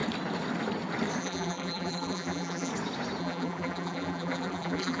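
Stern paddlewheel of a diesel-driven narrowboat turning, its paddles churning the canal water in a steady rapid rhythm, with the boat's diesel engine running underneath.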